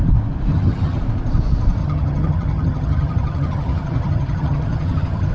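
Steady low drone of a boat's engine on the water, with a few faint steady tones above it.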